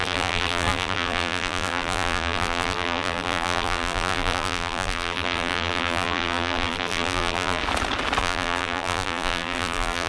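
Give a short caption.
Mountain bike ridden over a snowy forest trail: a dense, continuous crackle of tyres on snow and rattling, over a steady low rumble.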